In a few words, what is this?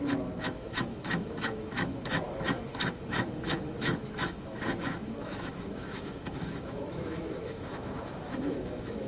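hub cone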